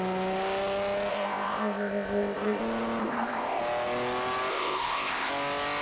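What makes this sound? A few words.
race car engine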